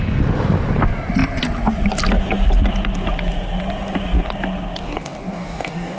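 Waterproof action camera dipping into shallow sea water: muffled sloshing at first, then many sharp underwater ticks and clicks over a steady low hum, growing quieter toward the end.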